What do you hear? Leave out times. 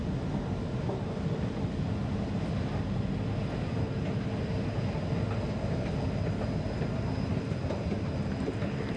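Escalator machinery rumbling steadily with the clatter of its moving steps while it is ridden up from the metro platform.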